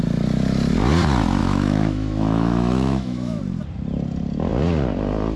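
KTM motorcycle engine being revved, its pitch rising and falling with each throttle blip; the sharpest blips come about half a second in and again about four and a half seconds in.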